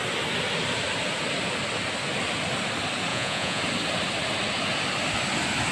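Waterfall crashing into its plunge pool: a steady, unbroken rush of falling water.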